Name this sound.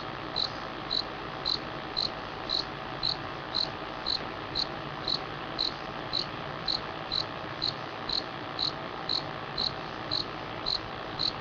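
cricket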